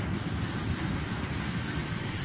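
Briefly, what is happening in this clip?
Freight train of covered hopper cars rolling past: a steady rumble of steel wheels on rail.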